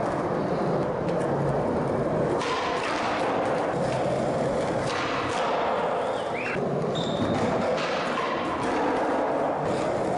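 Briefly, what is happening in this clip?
Skateboard wheels rolling on a concrete floor.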